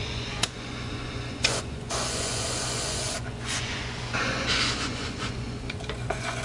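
Airbrush spraying paint in two bursts of hiss about one and a half seconds in, the second lasting about a second and a half. Near the end, masking tape rustles and crinkles as it is peeled off the model.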